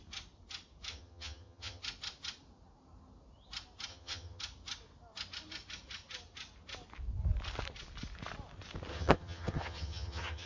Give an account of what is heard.
Bird call funny
Recording some funny bird noise
bird, call, chirp, Funny, small, tweet